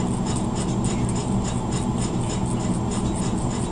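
Toothpick scraping a yellow chalk pastel stick, shaving off powder in a quick run of light scraping strokes, about four a second.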